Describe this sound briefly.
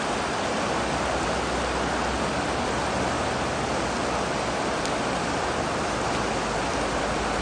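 Fast-flowing mountain river rushing over stones and small rapids, a steady, even rush of water.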